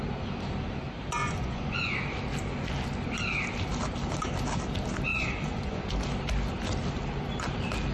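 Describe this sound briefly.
A metal spoon clinks and scrapes against a stainless steel bowl while tossing shredded mango salad; the sharp clinks are the loudest sounds.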